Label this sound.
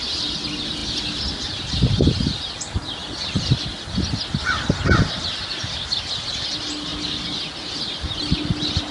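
bird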